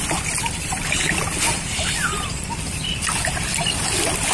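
Muddy water trickling and splashing as a bamboo-framed scoop net is lifted out of a shallow weedy pool and drains through the mesh, with scattered small splashes and one sharper splash near the end.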